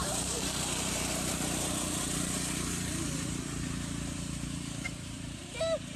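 A motor vehicle passing by: engine and road noise swell at the start, are loudest for about two seconds, then fade away over the next few, over a steady low engine hum.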